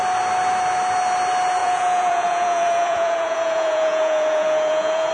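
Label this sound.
sports commentator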